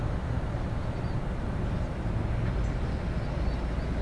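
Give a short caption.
Steady low mechanical rumble from heavy machinery.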